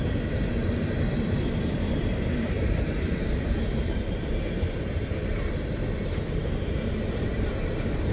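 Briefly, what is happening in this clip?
Covered hopper cars of a CSX freight train rolling past: a steady, loud rumble of steel wheels on rail.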